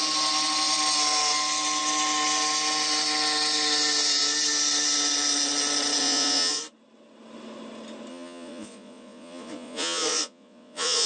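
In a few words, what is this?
jigsaw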